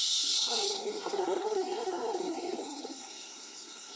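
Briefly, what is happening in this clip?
Wild-animal soundscape that starts after a brief silence: many short bird chirps and calls.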